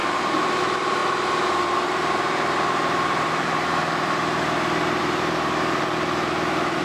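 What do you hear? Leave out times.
Road-rail hydraulic excavator's diesel engine running steadily, with a steady whine over it, as its grab lifts a section of track.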